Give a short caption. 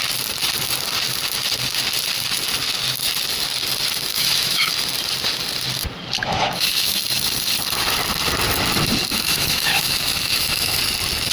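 Electric arc welding.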